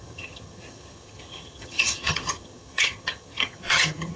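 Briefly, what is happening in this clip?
Large plastic interlocking toy blocks clicking and clacking as children handle them and press them together, in irregular clicks.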